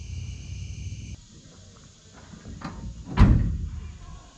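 Crickets chirping in a steady high chorus that cuts off after about a second and a half. A couple of seconds later comes a short click, then a single heavy thud like a door or hatch slamming shut.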